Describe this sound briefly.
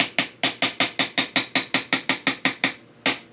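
A spoon knocked rapidly against the rim of a plastic blender cup to shake peanut butter off into it.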